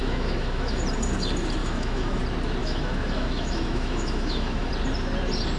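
Small birds chirping: short, quick, falling calls several times a second, over a steady low background rumble.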